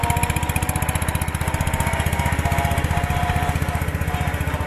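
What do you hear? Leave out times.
1968 John Deere 140 garden tractor's single-cylinder Kohler engine running steadily with a fast, even beat as the tractor drives past.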